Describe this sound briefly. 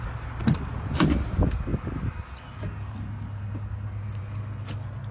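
Peterbilt 389 cab door opened.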